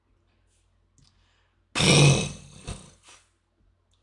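A man's short, loud non-speech vocal sound about two seconds in, a low voiced exhalation that fades away over about a second, with a softer after-sound near the end.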